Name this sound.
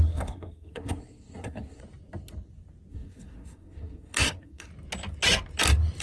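cordless driver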